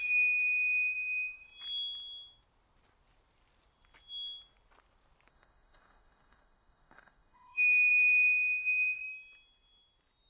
Yorkshire Sculpture Park - Squeaky Gate in Yorkshire
A wonderful squeaky gate...
22 May 2010, ~13:00